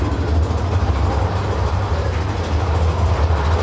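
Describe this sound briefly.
Big Thunder Mountain Railroad mine-train roller coaster running through a tunnel, heard from aboard: a steady heavy low rumble of wheels on track.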